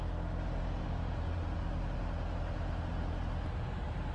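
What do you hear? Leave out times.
Fishing boat's engine running steadily under way, a loud low drone with the rush of water and wind over it.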